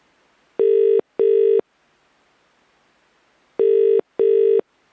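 British telephone ringing tone heard down the line: two double rings ("brr-brr ... brr-brr") of a call waiting to be answered.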